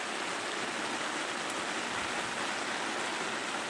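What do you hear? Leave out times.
Rain pouring steadily, an even hiss throughout.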